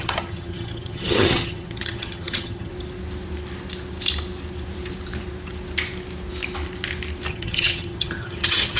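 Boiled crawfish being broken and peeled by nitrile-gloved hands: scattered small shell cracks and crackles, with a louder cluster of cracks near the end and a brief louder rush of noise about a second in, over a steady low hum.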